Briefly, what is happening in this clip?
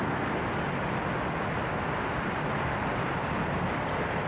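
Boeing 777's twin turbofan jet engines as the airliner passes low overhead on final approach.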